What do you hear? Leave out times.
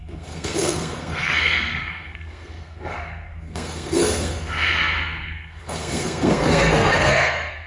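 A Goju-ryu karateka's forceful breathing through the kata Seisan.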